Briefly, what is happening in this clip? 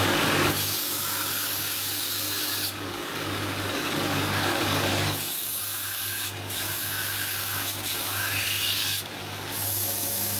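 Drill press drilling out the rivets of a rusty knife's handle, with scattered clicks and scrapes of metal, broken by two brief silences.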